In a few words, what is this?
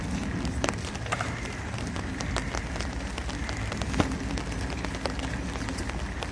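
applause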